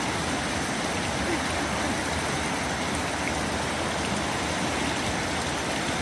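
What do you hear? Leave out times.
Steady rushing noise of running water.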